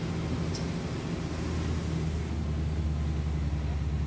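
Engine and road noise of a moving vehicle heard from inside its cab: a steady low drone with tyre and road rumble.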